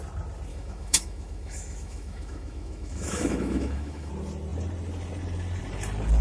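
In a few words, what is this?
vehicle engine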